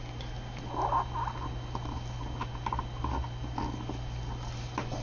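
Soft rubbing and handling noise of nitrile-gloved fingers working a rubber cup seal onto a brake master cylinder piston, with a few light clicks, over a steady low hum.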